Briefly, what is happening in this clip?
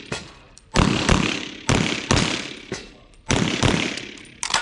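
Rapid pistol fire from a custom 2011 chambered in .357 SIG: shots mostly in quick pairs, about a dozen in all, with brief pauses between strings. Each shot is loud and sharp, with a short echo off the concrete bay walls.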